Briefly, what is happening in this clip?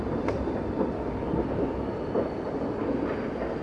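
Distant fireworks salute fired from launcher vehicles: a dense, unbroken run of bangs and crackles merging into a rolling rumble.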